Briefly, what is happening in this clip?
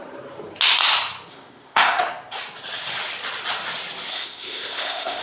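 Paper tissue being handled.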